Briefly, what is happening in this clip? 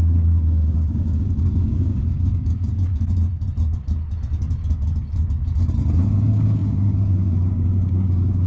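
383 stroker V8 engine running.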